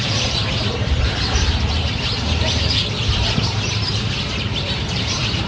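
Many fish thrashing and splashing in the shallow water of a seine net drawn tight, a dense, continuous crackling spatter of water.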